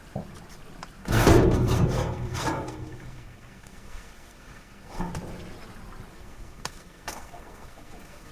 Povoa Das Leiras, Portugal, goat banging on a metal door - PovoaDasLeirasGoatDoor
Povoa Das Leiras, stable with a metal door and a goat behind, world listening day, recorded together with Ginte Zulyte.
18 July 2012